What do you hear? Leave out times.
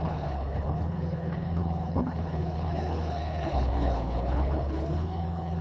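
Diesel engines of a Cat 305.5E2 mini excavator and a Cat 289D compact track loader running as they dig and scoop dirt.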